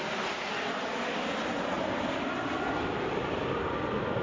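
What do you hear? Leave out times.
Jet noise from a formation of ten Aermacchi MB-339 jet trainers flying past, their Rolls-Royce Viper turbojets running steadily.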